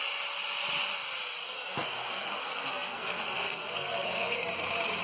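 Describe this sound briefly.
Handheld angle grinder cutting through a metal fuel injector held in a vise.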